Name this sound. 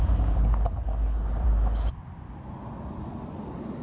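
wind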